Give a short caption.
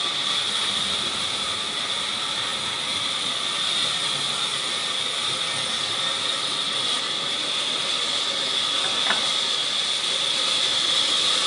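Sawmill band saw ripping a teak log lengthwise as it is fed through the blade.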